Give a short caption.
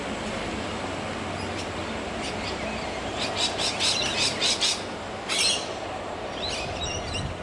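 Birds chirping and calling in repeated short bursts over the low hum of a diesel railcar's engine, which fades as the railcar moves away.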